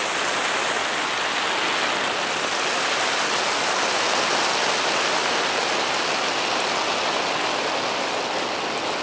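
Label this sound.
sprinkler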